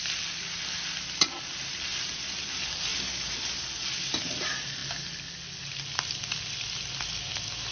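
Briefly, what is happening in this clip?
Sliced beef sizzling in hot oil in a metal wok while it is stir-fried with a metal spatula.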